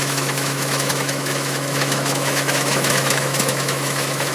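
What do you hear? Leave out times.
Road milling machine working: a steady low engine hum over a continuous grinding noise as its cutter works through the road surface.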